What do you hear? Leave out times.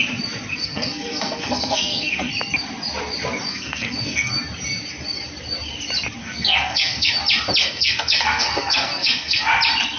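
Assorted bird chirps and calls, short and scattered.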